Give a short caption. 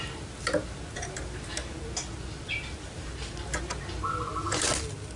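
Puter pelung doves giving two short rolling calls amid scattered ticks and clicks.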